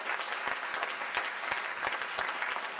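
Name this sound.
applause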